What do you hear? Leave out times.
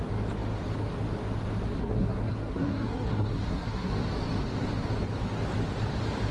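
Steady in-cabin road noise of a Honda N-BOX Custom kei car cruising on a wet expressway: tyre hiss on the wet road over the low, even hum of its 660 cc turbo three-cylinder engine.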